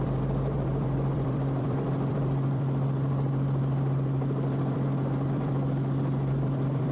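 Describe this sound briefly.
Small piston-engine helicopter's engine and rotor heard from inside the cockpit while it hover-taxis: a steady drone with a strong low hum that holds unchanged throughout.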